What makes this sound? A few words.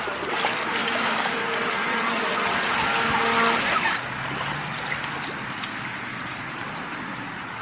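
river water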